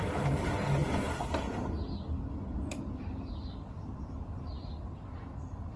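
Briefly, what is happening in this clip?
Beko WM8120 washing machine during a test wash.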